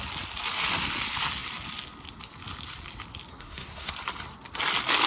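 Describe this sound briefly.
A paper fast-food wrapper and paper takeout bag crumpled up by hand, in two long bouts of crinkling.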